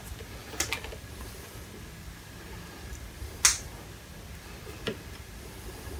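A few light clicks and taps from a workpiece and machine vise being handled: a pair of small clicks about a second in, one sharp click about three and a half seconds in, and a softer one about five seconds in.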